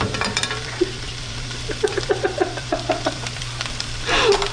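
Diced onion and red bell pepper sizzling in a nonstick frying pan, with a silicone spatula stirring and scraping the pan in a run of short strokes.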